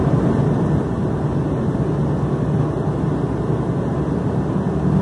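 Steady fan hum with an even low drone underneath, no distinct events.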